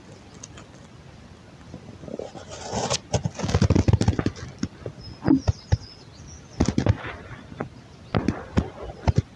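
Camera handling noise: rustling for a couple of seconds, then a string of sharp clicks and knocks as the camera is moved and turned, with a faint high chirping about halfway through.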